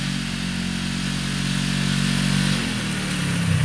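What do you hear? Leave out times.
Polaris RZR 800 side-by-side's twin-cylinder engine running as it is driven.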